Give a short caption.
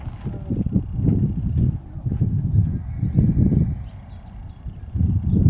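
A Percheron draft horse's hooves thudding and knocking irregularly on the trailer floor as it shifts, backs out and steps back in.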